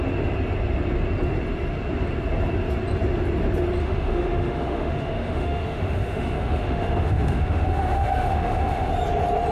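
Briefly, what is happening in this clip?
Busan Metro Line 2 train with Alstom GTO-VVVF traction running between stations, heard from inside the car: a steady rumble of wheels on rail with faint whining tones that drift a little in pitch.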